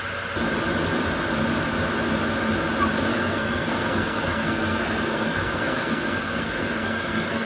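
Metal lathe running, its tool cutting a spinning aluminum pulley blank: a steady machine hum with the hiss of the cut, growing louder about half a second in and easing off near the end.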